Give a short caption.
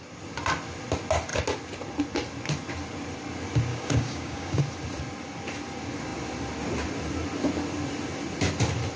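A metal spatula knocking and scraping in a wok as garlic is tipped in from a bowl.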